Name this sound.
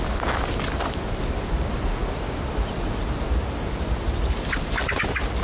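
bird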